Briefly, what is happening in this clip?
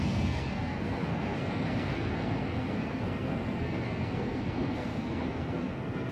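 Class 47 diesel locomotive's Sulzer twelve-cylinder engine running under power as it pulls a train of coaches away.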